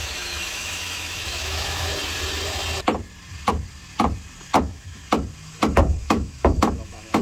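A power tool runs steadily and stops suddenly about two and a half seconds in. Then a hammer drives nails into the wooden hull planking and hard timber frame of a fishing boat, with sharp blows about two a second.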